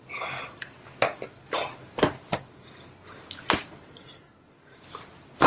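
Scattered sharp clicks and smacks from a person signing: lip and tongue noises with soft breaths, and hands striking each other or the chest. A quick cluster of louder smacks comes near the end.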